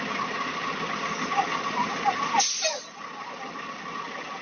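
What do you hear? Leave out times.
Bus engine running steadily with a high whine.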